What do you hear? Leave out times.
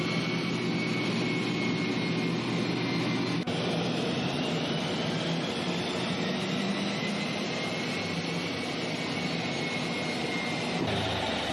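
BMW F20 118i on a chassis dynamometer, its tuned turbocharged N13 1.6-litre four-cylinder running together with large cooling blowers: a loud, steady rush with a whine that slowly rises and falls in pitch.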